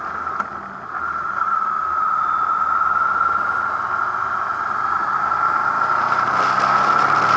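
Wind rush and engine noise of a Honda VFR800 VTEC V4 motorcycle at road speed, picked up by a camera mounted on the bike, with a steady high tone running through it. It gets louder from about a second in, and the engine note rises near the end.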